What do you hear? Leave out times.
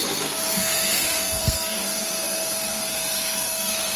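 Cordless wet-and-dry stick vacuum running steadily while sucking dust.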